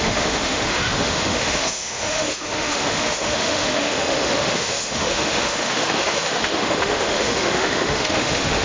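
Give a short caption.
Freight cars of a long mixed train, autoracks and tank cars, rolling past at close range. There is a continuous loud clatter and rumble of steel wheels on the rails, with a few brief dips in the noise.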